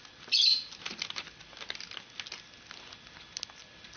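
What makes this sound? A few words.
cockatiel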